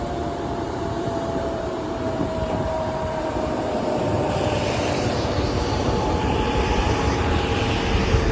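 Power station siren winding down: one steady wail sliding slowly lower in pitch. A rushing hiss of water over the spillway comes in about halfway through.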